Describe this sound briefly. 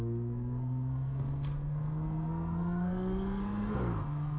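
Supercharged Audi S4's V6 accelerating through the gears.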